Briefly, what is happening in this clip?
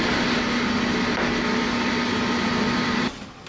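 Microwave oven beeping as it is started.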